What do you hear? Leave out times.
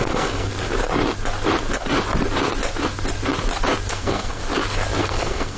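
Close-miked biting and chewing of a soft, jelly-like food: an irregular run of small clicks and smacks, over a steady low hum.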